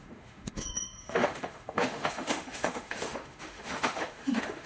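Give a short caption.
Paper shopping bag rustling and crinkling as it is handled on a floor around a small dog.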